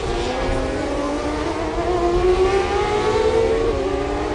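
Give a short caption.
Several 600cc supersport racing motorcycles accelerating hard, each engine rising in pitch through gear after gear, the rising sweeps of different bikes overlapping.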